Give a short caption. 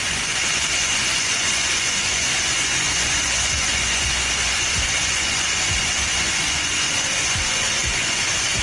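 Steam hissing steadily out of a Chefking electric pressure cooker's release valve while the release button on the lid is held down, venting the pressure left after cooking so the lid can be opened. The high hiss slowly grows quieter as the pressure drops.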